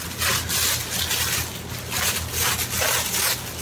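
Dull scissors cutting through a thin plastic grocery bag: a run of short, rasping snips mixed with the crinkle of the plastic.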